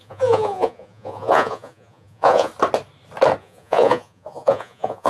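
Toy stacking cubes knocking together and tumbling over onto a rug, a string of about nine separate dull knocks. A brief voice-like glide comes about half a second in.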